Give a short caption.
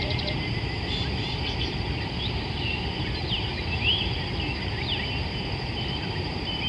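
Several birds calling and chirping over one another, with short whistles and trills, over a steady high-pitched buzz.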